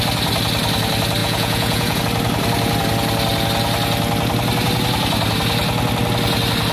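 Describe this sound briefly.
Engine-driven circular sawmill running, its large blade ripping timber. A steady machine drone and whine whose pitch sags briefly and recovers several times as the blade takes the load of the cut.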